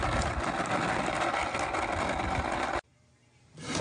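Skateboard wheels rolling on asphalt, a steady gritty rumble that cuts off about three seconds in. After a short silence come a few knocks near the end.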